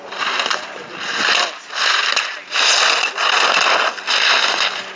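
Slalom skis carving and scraping across hard-packed snow, a hissing swell with each turn about once a second. A few sharp clacks are heard among the turns.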